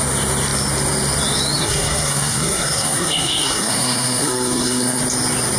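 Outdoor ambience dominated by insects: a steady high-pitched drone and a pulsing, chirping insect trill, over a faint low hum. A short faint rising chirp comes about one and a half seconds in, and another brief chirp comes about three and a half seconds in.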